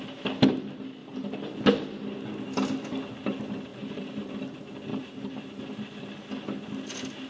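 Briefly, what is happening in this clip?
Fireworks going off: irregular bangs and pops.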